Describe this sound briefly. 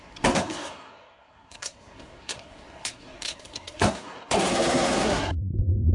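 A fully automatic AR-style rifle firing short bursts at an indoor range, each burst echoing off the range walls.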